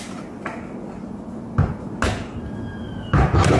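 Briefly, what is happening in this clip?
Hard plastic clicks and knocks from a Deerma F600 humidifier being handled as its top unit is lifted off the water tank.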